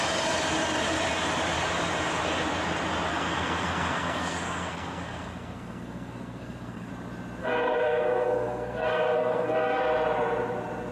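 A lit freight-car train rolling past, with a steady rumble of wheels on rail and a steady tone riding over it. Then a diesel locomotive's air horn sounds two blasts, a short one and a longer one.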